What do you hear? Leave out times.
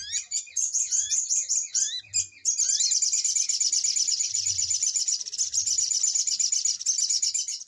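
Bird-lure recording of sogok ontong sunbirds calling excitedly: dense, rapid, high-pitched twittering and trills with short rising chirps, broken by a few brief pauses. It is an agitated 'ribut' lure call, played to draw sunbirds in for trapping.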